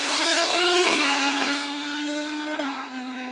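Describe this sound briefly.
Drag-racing dirt bike engines at full throttle.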